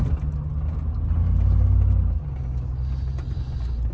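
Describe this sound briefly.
A used Chevrolet 5.3L V8 in a 2006 Silverado pulling away on a test drive.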